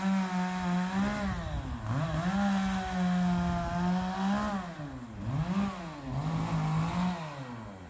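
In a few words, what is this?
chainsaw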